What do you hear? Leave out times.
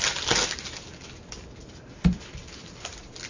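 Foil wrappers of football card packs crinkling and tearing as the packs are ripped open by hand, in uneven bursts. There are three short knocks.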